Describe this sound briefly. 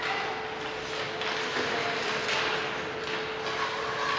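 Ice hockey play in a rink: repeated knocks of sticks and puck, with skates on the ice, over a steady hum.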